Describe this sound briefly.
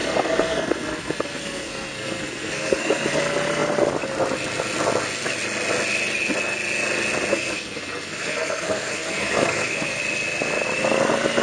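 Yamaha V-Max 1200's V4 engine running under way, its pitch rising and falling several times as the throttle is worked, over a steady rush of wind on the microphone.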